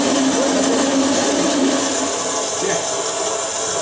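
A steady, loud hiss with a low hum under it that stops about halfway through.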